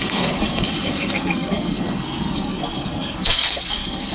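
A single sharp shot from an airgun rigged for dart fishing with a line spool, about three and a half seconds in, firing a line-tethered dart at a fish in the water.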